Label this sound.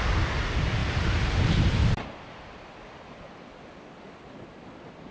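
wind and surf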